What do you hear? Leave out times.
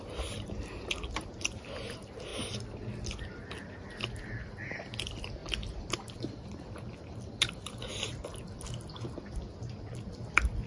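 Close-up chewing of soft rice and dal, eaten by hand, with many small wet mouth clicks and lip smacks.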